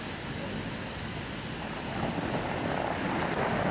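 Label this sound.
thunderstorm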